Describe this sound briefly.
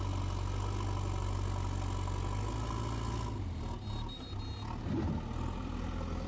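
Diesel engines of a backhoe loader and tractors running, the rumble rising and falling in level as the machines work.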